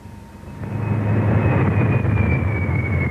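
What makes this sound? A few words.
turboprop aircraft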